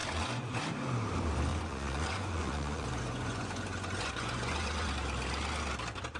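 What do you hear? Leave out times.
Old Oldsmobile sedan's engine idling steadily.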